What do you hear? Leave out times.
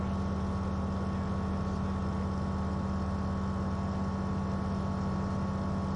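Cockpit drone of a Grob G109B motor glider's 100 hp Rotax 912 flat-four engine and constant-speed propeller, running steadily at constant power in flight, heard from inside the cabin.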